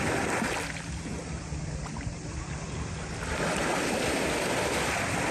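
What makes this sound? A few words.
sea waves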